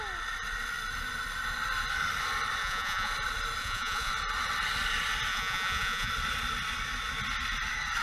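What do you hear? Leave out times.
Zipline trolley pulleys running along the steel cable.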